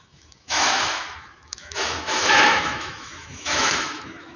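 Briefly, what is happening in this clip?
A person breathing close to the microphone.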